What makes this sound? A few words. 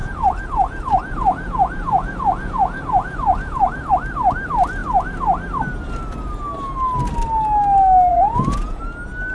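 police siren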